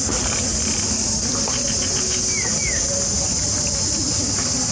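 Steady high-pitched chorus of insects, with a few faint ticks near the start and two short falling chirps about halfway through.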